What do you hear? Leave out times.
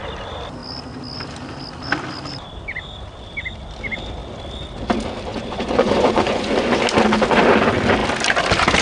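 Mountain bike tyres crunching and skidding over loose dirt and gravel as the bike passes close by, spraying stones and grit.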